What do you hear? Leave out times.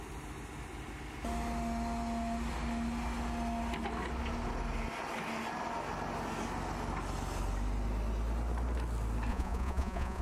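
Cat 320 hydraulic excavator's diesel engine running under load with a steady whine, as the machine swings, dumps soil from its bucket and digs.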